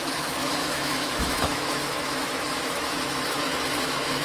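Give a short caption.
Atlas 618 lathe running steadily, slowed down a little, driven by a sewing machine motor through a flexible link belt. The belt noise is audible, and the owner can't tell whether it means the belt is too tight or is just how link belts sound.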